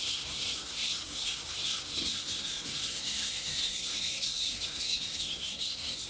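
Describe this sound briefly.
Steel kitchen knife blade being stroked back and forth across a wet 1000-grit water stone.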